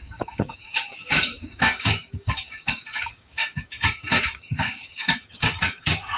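Wooden bullock cart drawn by a pair of bulls, rolling along a dirt track: uneven sharp knocks and clicks from the cart's wooden frame, about three a second.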